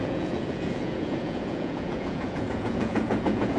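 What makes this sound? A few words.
freight train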